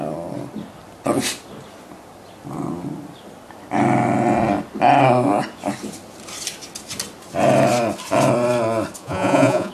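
West Highland White Terrier moaning and growling in a string of drawn-out, wavering calls, about seven of them, each half a second to a second long with short pauses between.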